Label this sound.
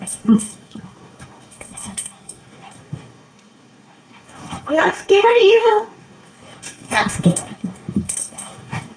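dog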